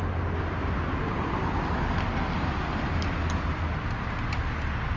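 Steady rumbling road and wind noise of riding along a road, with a few faint light ticks near the middle.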